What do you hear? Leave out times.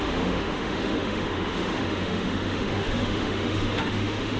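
Doosan DX225LC excavator's diesel engine running under load as it digs and swings, its pitch rising and falling with the work.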